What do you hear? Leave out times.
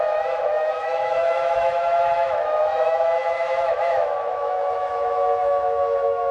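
Steam locomotive's chime whistle blown in two long blasts, several tones sounding together.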